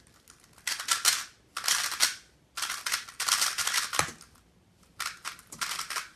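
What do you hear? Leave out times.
A 3x3 speedcube turned at speed: rapid plastic clicking and clacking of the layers in dense bursts, broken by short pauses.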